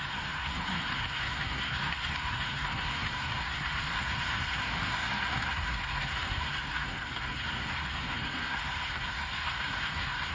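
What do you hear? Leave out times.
Vaterra Twin Hammers RC rock racer driving over gravel, heard from a camera riding on the truck. Its electric motor and gears whine, rising and falling in pitch again and again with the throttle, over a steady rumble of tyres and wind.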